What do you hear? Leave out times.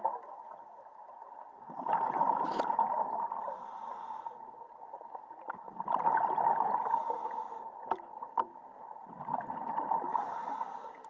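Scuba diver breathing underwater through a regulator.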